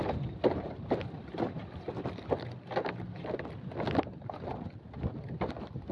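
Footsteps on a floating bamboo-slat walkway, about two knocks a second at walking pace, with wind buffeting the microphone.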